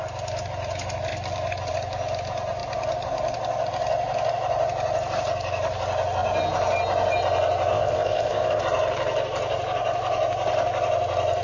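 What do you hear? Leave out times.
G-scale model locomotive running on garden-railway track: a steady electric motor and gear whine with a low hum and light wheel clicking over the rail joints, growing louder and fading as the train passes.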